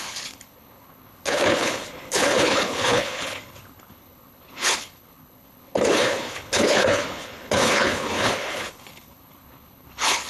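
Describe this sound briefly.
Gravelly concrete mix being tipped into a fence-post hole, load after load: about ten separate short, rattling pours with pauses between them.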